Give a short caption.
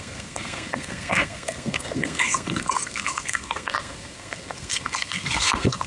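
Young Hamilton Stövare dog biting and chewing a piece of raw fruit, with irregular crunches.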